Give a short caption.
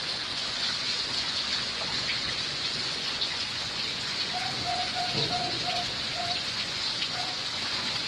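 Steady hiss of rain falling on a water-covered concrete floor.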